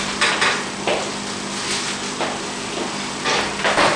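Refrigerator door being opened and shut, with a few faint clicks and knocks as the bag is put inside, the loudest knock near the end, over a low steady hum.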